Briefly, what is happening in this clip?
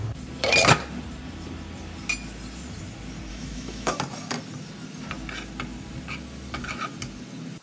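Stainless-steel spatula scraping and clinking against a nonstick wok as minced beef is stirred, with the meat sizzling in oil underneath.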